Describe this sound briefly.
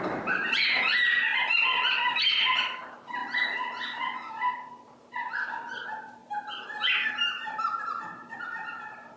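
Dog vocalizing.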